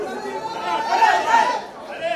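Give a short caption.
Crowd chatter: many people talking over one another at once.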